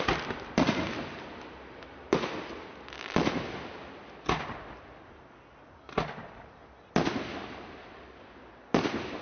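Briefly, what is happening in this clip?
Aerial firework shells bursting.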